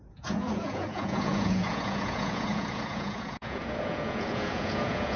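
Mercedes-Benz Travego 15 SHD coach's diesel engine running steadily as it approaches, with road noise. The sound cuts out for an instant just past halfway.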